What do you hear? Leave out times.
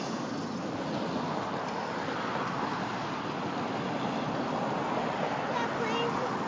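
Steady outdoor background noise of road traffic, even and without distinct events.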